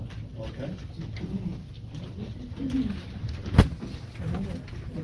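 Soft, indistinct murmuring voices, with one sharp knock a little after three and a half seconds in, the loudest sound.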